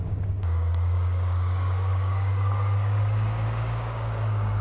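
Steady low engine hum of a shuttle bus, with an abrupt change in the sound a little under half a second in.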